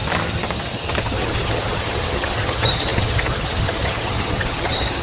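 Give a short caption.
Outdoor insect chorus: a steady, high, finely pulsing chirring.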